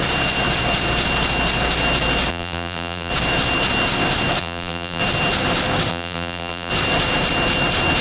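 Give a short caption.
Plastic bag-making machine running with its CT-9914 left-hand wicketer cycling, its rotating stacker arms swinging bags round: steady machine noise pulsing in a fast, even rhythm, with a steady high whine over it.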